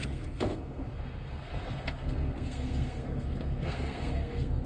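Steady low rumble of an offshore fishing boat at sea, with wind buffeting the microphone and a few small clicks.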